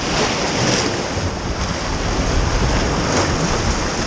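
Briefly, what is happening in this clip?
Sea waves washing and breaking against the boulders of a rock jetty.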